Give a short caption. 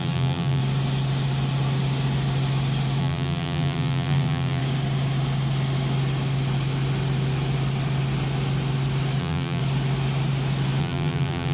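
Robinson R44 helicopter in cruise flight, heard from inside the cabin: the steady drone of its six-cylinder Lycoming piston engine and rotors, with a strong low hum over a wide rushing noise. It stays loud and even throughout.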